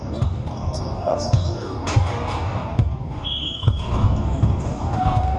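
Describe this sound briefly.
Basketball game on a hardwood gym floor: a ball bouncing again and again, short high squeaks of sneakers, and players' indistinct shouts, all echoing in the large hall.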